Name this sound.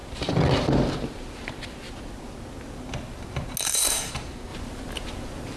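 ratchet wrench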